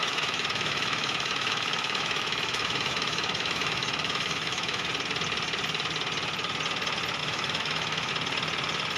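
A machine van's diesel engine running steadily with an even, clattering knock.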